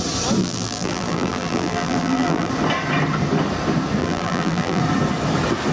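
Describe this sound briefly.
Steam train hauled by Ivatt Class 2 tank locomotive 41313 rolling past and drawing away, with the coach wheels clicking over the rail joints and steam hissing.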